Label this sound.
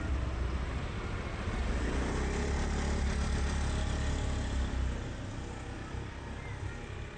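test tone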